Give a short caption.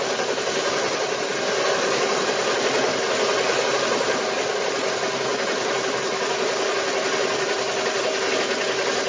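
Line boring bar turning and cutting through the weld-built-up bearing bore of a cast-iron windmill head. Its drive runs steadily, with a constant hum under the cutting noise.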